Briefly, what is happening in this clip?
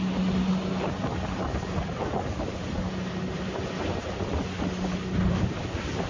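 Motorboat running at speed on open sea: a steady low engine drone under the rush of water along the hull and wind buffeting the microphone.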